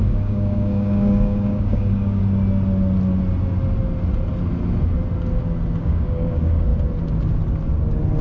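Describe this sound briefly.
Car engine and road noise while driving at a steady pace, the engine note holding steady with its pitch drifting slowly up and down.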